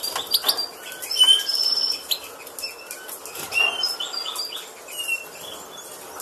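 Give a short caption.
European goldfinches chirping: many short, high chirps scattered throughout.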